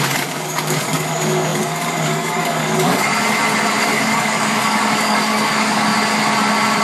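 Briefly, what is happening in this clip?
JTC OmniBlend V high-speed blender running loaded with a wheatgrass smoothie and ice, a steady motor whine and churning noise.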